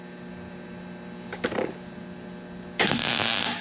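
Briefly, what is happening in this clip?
Welder laying short tack welds on a steel transmission kickdown band.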